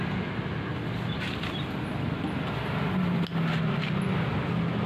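Steady low motor hum over background noise, with a single sharp click about three seconds in.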